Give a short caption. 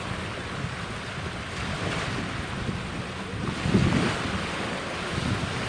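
Sea waves washing ashore.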